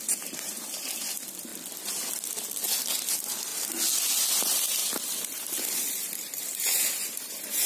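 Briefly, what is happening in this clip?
Dry grass and leaves burning, crackling irregularly over a steady hiss.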